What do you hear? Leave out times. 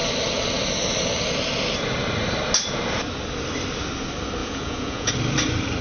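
Steady roar of a blowtorch flame heating a soldering iron's bit, with a few sharp taps later on.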